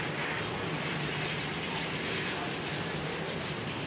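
A steady mechanical hum with an even rushing noise, unchanging in level.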